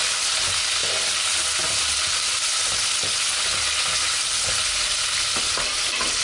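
Chopped tomatoes and lightly browned onions sizzling in hot oil in a frying pan, with a metal ladle stirring them and tapping the pan now and then.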